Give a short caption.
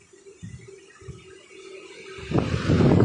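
Wind gusting onto the microphone: a few faint low thumps.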